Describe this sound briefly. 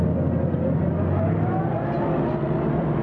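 Steady drone of a fishing trawler's engine and deck machinery.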